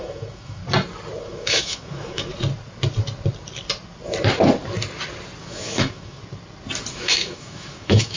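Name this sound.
paper handling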